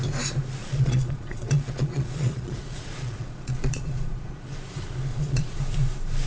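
Light clicks and taps of plastic model-kit parts, torpedo-tube sections, being handled and fitted against each other, with a few sharper clicks scattered through, over a low background hum.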